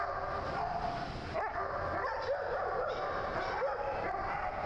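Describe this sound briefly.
Several dogs barking and yipping over one another without a break as they play together, short sharp barks overlapping throughout.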